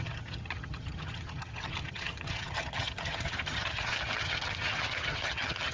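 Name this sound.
frying pan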